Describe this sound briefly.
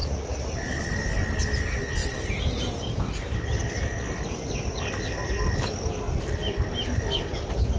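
Outdoor ambience.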